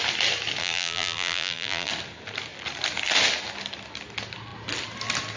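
Thin plastic packaging crinkling and crackling as a stationery packet is pulled open by hand, with one louder crackle about three seconds in.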